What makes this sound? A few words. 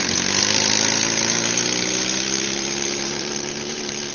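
motorcycle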